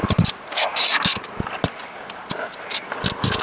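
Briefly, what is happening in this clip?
Irregular rustling and scraping of hay in a cat's nest, with soft clicks, as the mother cat and her newborn kittens shift against each other.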